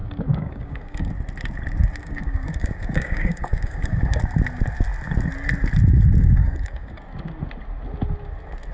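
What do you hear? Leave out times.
Underwater sound during a dive: churning water and bubbling.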